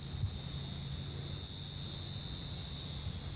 Soundscapes > Nature
Ambience - Afternoon Ambience with Insects and Brown-headed Nuthatch
A short and sweet afternoon ambience recorded with an LG Stylus 2022 with insects and a brown-headed nuthatch.
nuthatch, insect